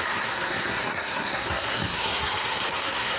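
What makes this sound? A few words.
hose water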